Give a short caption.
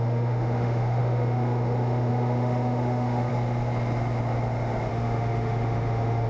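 Race car engine heard from inside the cabin, running hard at speed on the track.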